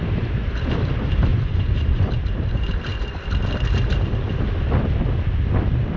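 Wind buffeting the microphone of a camera on a bicycle coasting downhill, over a low rumble of tyres on the road, with scattered light clicks and rattles. A faint high whine runs for about a second and a half in the middle.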